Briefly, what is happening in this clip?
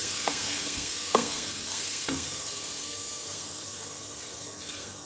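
Loud sizzling hiss from half a cup of water poured into hot ghee and frying onions in an aluminium pressure cooker, slowly dying down as the water heats. A wooden spoon stirs the pot.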